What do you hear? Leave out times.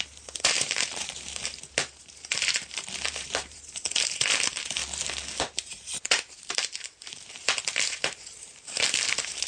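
Blocks of gym chalk snapped and crushed between bare hands: dense crunching and crumbling with many sharp cracks as pieces break, in short stretches that cut off abruptly and start again.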